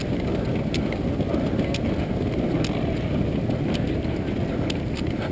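Sharp plastic clicks, roughly one a second at an uneven pace, from a Rubik's Cube being caught and its faces twisted while it is juggled with three balls, over a steady outdoor background rumble.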